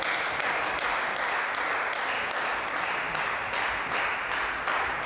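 Crowd applause with spectators clapping in unison, a steady beat of about two to three claps a second over a continuous wash of clapping.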